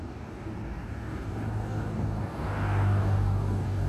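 A car driving by close, its engine and tyre noise swelling about two and a half seconds in, loudest around three seconds, then easing off, over a steady low engine hum.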